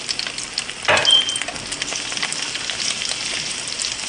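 Flour-dredged, egg-washed cod fillets frying in hot oil in a nonstick pan: a steady sizzle with fine crackling. A single clink with a brief ring about a second in.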